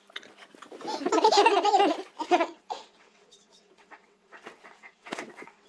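Loud laughter lasting about a second and a half, starting about half a second in, then quieter handling knocks and a short burst of voice near the end.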